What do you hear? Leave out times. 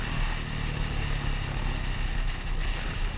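Dirt bike engines running on the road, the pitch rising and falling as they rev and shift, heard from the rider's helmet with heavy wind noise on the microphone.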